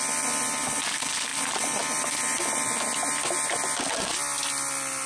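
The electric central-locking pressure pump from a 1994 Mercedes S600 coupe runs on the bench with a steady buzz, pumping up its pressure reservoir. Its tone shifts slightly about four seconds in.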